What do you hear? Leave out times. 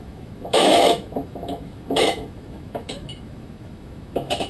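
Badminton racquet stringing: a few short rushing sounds of string being drawn and handled.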